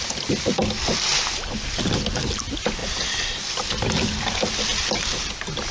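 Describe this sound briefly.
Small knocks and taps on a plastic sit-on-top fishing kayak as the angler shifts and handles gear.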